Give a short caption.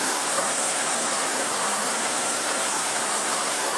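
Steady rushing of running water, with a few faint clicks as the ginger plants are handled.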